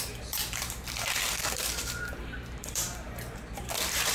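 Foil trading-card pack wrappers crinkling as they are handled, with a few sharp clicks among them; the crinkling comes in two stretches, about a second in and again near the end.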